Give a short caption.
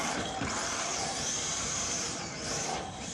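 Electric motor and gear drive of a 1/18-scale Panda Hobby Tetra RC crawler whining as it is driven in bursts on a 3S battery, rising and falling with the throttle, its drift tyres scrubbing on a concrete floor.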